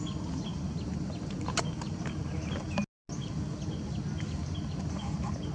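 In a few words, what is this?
animal call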